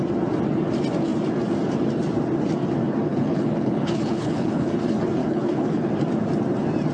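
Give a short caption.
Steady, loud, muffled rumbling noise with a strong low hum, the ambient soundtrack of military footage filmed off a screen, which the narrator takes to be the background noise of a ship.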